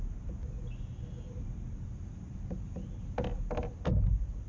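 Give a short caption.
Knocks and thumps on a fishing kayak as the angler shifts about in it.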